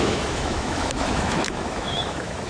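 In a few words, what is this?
surf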